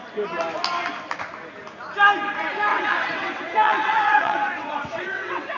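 Indistinct shouting and calling from voices around a football pitch during play, loudest in the middle of the stretch, with a couple of sharp knocks about half a second in.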